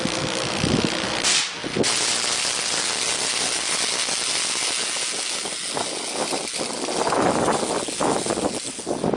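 Electric short circuit arcing: a sharp crack about a second in, then a sudden steady hiss with scattered crackles lasting about seven seconds, which cuts off near the end.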